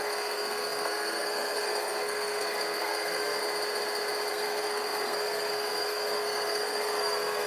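AC induction motor spinning with no load on a DIY-kit AC inverter, a steady electric whir with one constant tone, holding an even speed.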